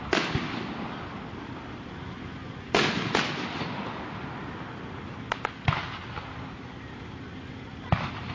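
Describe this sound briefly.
Aerial fireworks shells launching and bursting overhead.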